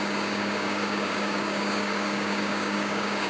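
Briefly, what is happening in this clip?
A steady low hum over an even hiss.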